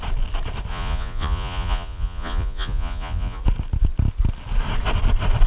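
Mountain bike riding over a rough dirt trail: irregular knocks and rattles from the bike as it rolls over rocks and roots, over a steady low rumble of wind buffeting the handlebar-mounted camera.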